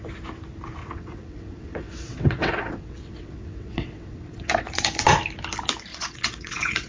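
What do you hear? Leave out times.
Typing on a laptop keyboard: scattered runs of key clicks, with a few sharper knocks.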